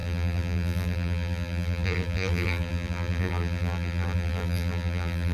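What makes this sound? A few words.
excavator engine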